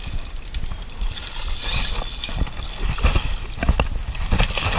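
Spinning reel being cranked to bring a hooked bass in to the bank, over a low wind rumble on the microphone, with a couple of sharp knocks near the end.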